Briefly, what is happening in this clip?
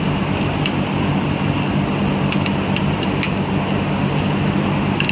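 Steady mechanical hum with a low drone of several steady tones, the shop's background.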